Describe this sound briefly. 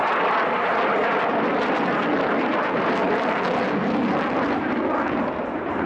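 Jet fighter's engine noise during an aerobatic display: a steady, loud rushing sound.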